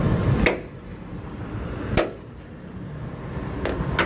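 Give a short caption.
Hammer blows on metal.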